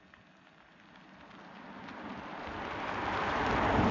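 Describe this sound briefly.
An electric Tesla Model 3 Performance drives close past, heard mostly as tyre noise rolling over a gritty driveway surface.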